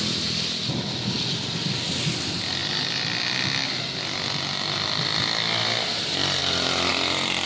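Steady rain falling on a flooded asphalt road while small motorcycles and scooters ride past one after another, their engines rising and fading and their tyres hissing through the water.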